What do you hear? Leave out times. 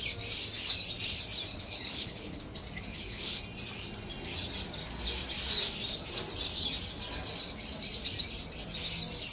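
Alexandrine parakeet chicks squawking.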